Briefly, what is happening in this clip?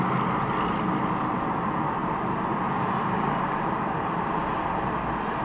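Steady highway traffic: cars and trucks passing at speed, tyres and engines blending into a continuous noise.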